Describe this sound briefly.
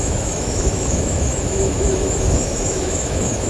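Bush ambience at dusk.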